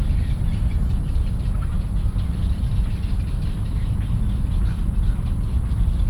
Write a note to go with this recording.
The Ecological Pool in the centre of Daan Forest Park, in the Park, Bird calls, Doing clapping motion, Environmental Traffic Sound, Hot weather